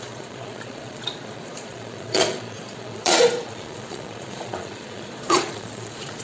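Metal cookware clanking: an aluminium pressure cooker knocking against a saucepan as the last of the beef stock is poured, and a steel ladle striking the pan. There are three sharp clanks, the second ringing briefly, then lighter clinks of the ladle stirring thick beef masala near the end.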